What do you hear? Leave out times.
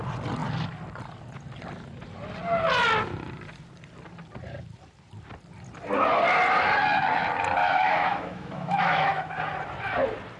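African elephants trumpeting again and again as they charge lions at a kill, about five brassy calls that rise and fall in pitch.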